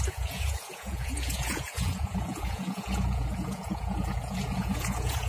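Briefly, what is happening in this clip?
Water lapping and trickling at the waterside, over an uneven low rumble.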